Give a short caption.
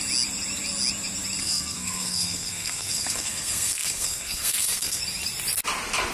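Evening insect chorus of crickets and other insects: steady high trills with rapidly repeating chirps.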